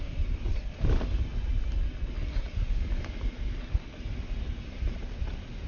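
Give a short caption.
Mountain bike rolling down a dirt singletrack: tyre and frame rattle over a steady low wind rumble on the camera mic, with occasional knocks from bumps.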